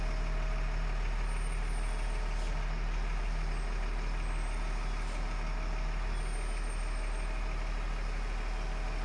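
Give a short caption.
LMTV military truck's diesel engine running steadily, growing slightly fainter as the truck pulls out through the shop door.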